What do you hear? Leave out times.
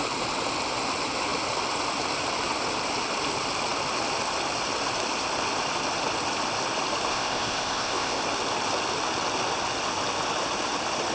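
Steady rushing of running water, even and unbroken, with faint steady high tones above it.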